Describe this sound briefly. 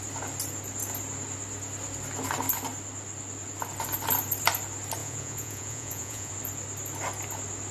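Crisp fried pooris being folded and chopped with a hinged notched-blade cutter on a wooden board.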